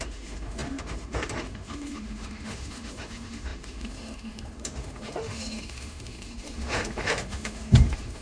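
Eggs sizzling in a stainless steel frying pan while a slotted spatula stirs and scrapes them against the pan, with several sharp knocks from the spatula on the pan, the loudest near the end.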